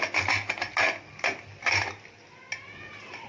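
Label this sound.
pressure cooker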